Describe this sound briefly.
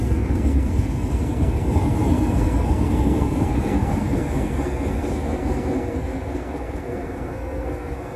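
Tyne and Wear Metrocar electric train pulling away from the platform.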